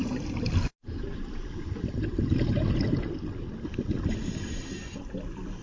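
A scuba diver's breathing heard underwater through the regulator: exhaled bubbles rumbling and gurgling, with a brief high hiss of an inhalation about four seconds in. The sound cuts out for a moment about half a second in.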